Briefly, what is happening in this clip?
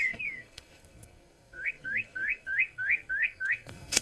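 High-pitched whistled calls repeat throughout, mostly in quick runs of five or six rising notes, with some falling notes and a short steady tone. Several sharp clicks fall among them.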